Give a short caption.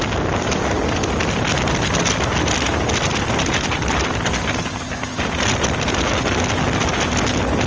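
Vintage car engine running with heavy wind buffeting on the microphone. A faint steady engine note shows through the rush for much of the stretch.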